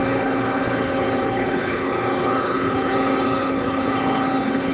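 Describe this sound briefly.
Steady electric hum with several held tones from an Amada RG-100 press brake's hydraulic pump motor running idle, the ram not moving.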